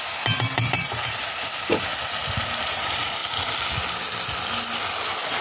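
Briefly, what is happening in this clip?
Cashew apple and saltfish stew sizzling in a cast-iron pot over charcoal, stirred with a metal spoon that scrapes the pot. There is a steady hiss.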